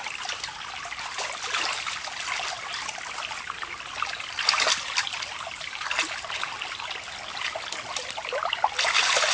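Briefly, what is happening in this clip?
Hands splashing in shallow stream water while groping along the streambed, with the stream trickling.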